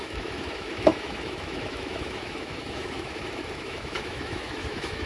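Steady low background hum with one sharp click about half a second in, as a wooden photo fridge magnet is set onto a display board.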